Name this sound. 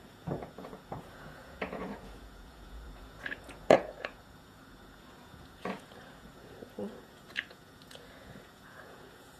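knife chopping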